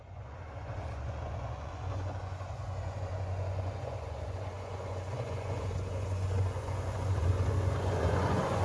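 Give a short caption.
Chevrolet pickup truck with a front snowplow blade driving past while plowing the road.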